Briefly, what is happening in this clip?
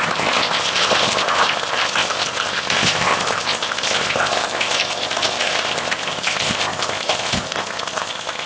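Soy-braised chicken and glass noodles bubbling and crackling as they simmer in a pot.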